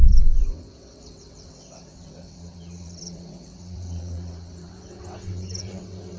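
Insects calling in a steady, high, continuous chorus, with a few brief chirps over it and a faint low hum underneath. A loud low rumble cuts off in the first second.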